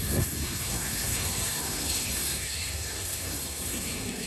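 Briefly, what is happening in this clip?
MARC MP36PH-3C diesel locomotive (EMD 16-645 prime mover) running past close by with its bi-level passenger cars, a steady engine hum under the high hiss of wheels on rail.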